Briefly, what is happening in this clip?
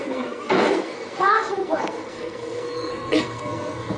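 Young children's voices and indistinct babble in a small room, broken by a few sharp knocks.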